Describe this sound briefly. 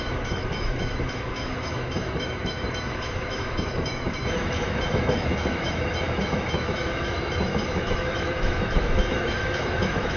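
Freight train's hopper wagons rolling past on the rails.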